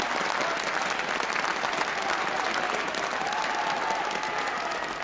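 Spectators applauding and cheering a goal, with some shouts over dense clapping; it swells suddenly just before and eases off slowly.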